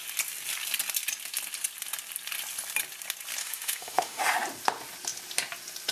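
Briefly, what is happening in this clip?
Food sizzling in a frying pan, in two long stretches, with sharp clinks and knocks of utensils on pans and dishes in the quieter stretch between.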